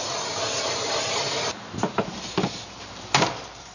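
A handheld gas torch hisses steadily while it heats a bent steel body panel. It stops at about the halfway point, and a series of sharp hammer blows follows, struck through a wooden block to straighten the panel.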